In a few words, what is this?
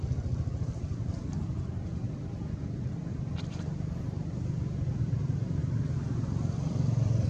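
engine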